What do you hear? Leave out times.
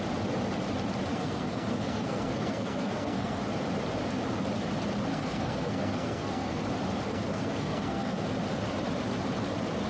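Running water: a steady, even rush of flowing stream water.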